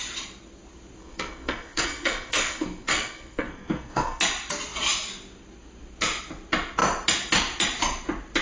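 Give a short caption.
A cooking utensil tapping and scraping against a stainless-steel skillet as ground beef is broken up while it browns.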